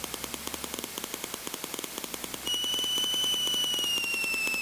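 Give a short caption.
Aerobatic plane's piston engine running after start-up, heard in the cockpit as a steady noisy rattle of rapid, even pulses.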